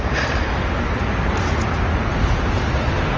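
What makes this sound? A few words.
spray can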